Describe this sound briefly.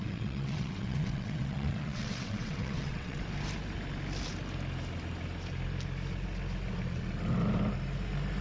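Nissan Patrol GR 4x4's engine running at low revs while crawling over rough off-road ground, with knocks and rattles now and then.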